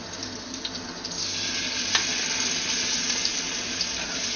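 Hot oil sizzling and crackling in a cast-iron Dutch oven. The sizzle grows louder about a second in, as tomato paste is squeezed into the hot oil.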